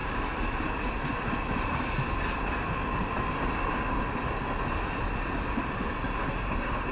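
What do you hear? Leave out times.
Black tank cars of an ethanol freight train rolling steadily past, their steel wheels running on the rails.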